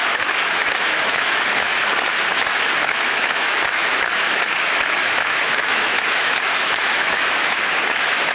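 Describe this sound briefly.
Audience applauding: dense, steady clapping that goes on without a break.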